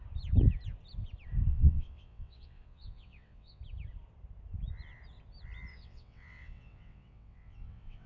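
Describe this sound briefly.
Birds chirping with short, quick, high calls over loud irregular low rumbling, like wind buffeting the microphone.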